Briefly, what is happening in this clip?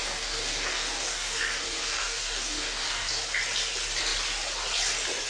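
Water churned by the propeller of an electric narrowboat moving through a brick canal tunnel: a steady wash with many small splashes and trickles, over a low steady hum. No engine runs, only the electric drive.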